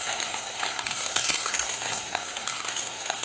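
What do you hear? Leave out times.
Batter-coated cauliflower florets deep-frying in hot oil: a steady, dense sizzle full of fine crackling.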